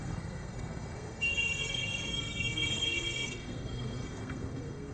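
Road traffic rumbling around an open e-rickshaw, with motorcycles and auto-rickshaws close by. A vehicle horn sounds one steady blast of about two seconds, starting about one and a half seconds in.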